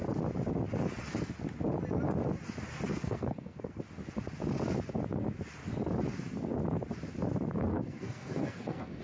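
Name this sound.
wind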